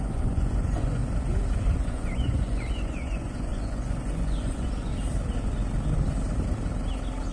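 Engine of a truck-mounted aerial work platform (bucket lift) running steadily at idle while the boom and basket are worked.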